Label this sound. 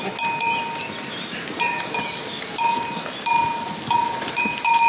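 bell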